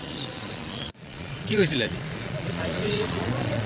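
A man speaking over the steady low hum of a motor vehicle running nearby, with a brief break in the sound about a second in.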